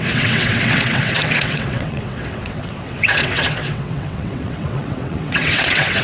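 Spinning reel being cranked in three short bursts, each a whirring run of rapid fine ticks from the reel's gearing as line is retrieved.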